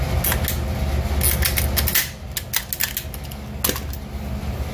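Plastic cable tie being fed through and pulled tight on the ATV's light wiring, its ratchet giving a series of sharp clicks, with a quick run of clicks a little past the middle. A steady low hum underneath.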